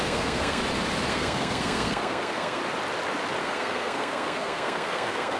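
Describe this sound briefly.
Stream water rushing over rocks in a shallow riffle, a steady, even rush with no distinct splashes.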